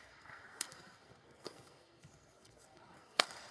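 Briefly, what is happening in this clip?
Badminton rackets striking a shuttlecock in a rally.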